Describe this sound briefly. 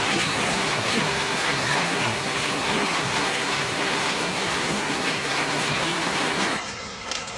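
Heavy hail falling: a dense, steady hiss of hailstones.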